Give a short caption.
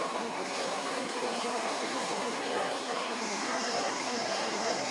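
N700-series Shinkansen train rolling slowly through a station: steady rail running noise.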